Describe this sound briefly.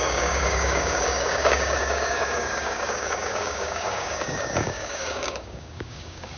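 Toy fire truck rolling across a tile floor.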